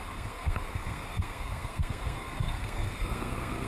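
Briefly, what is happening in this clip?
Mountain river running over stones, a steady rush of water.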